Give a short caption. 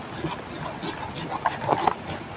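Tobacco hornworm (Manduca sexta) caterpillars chewing tobacco leaf, picked up by a microphone held against the leaf.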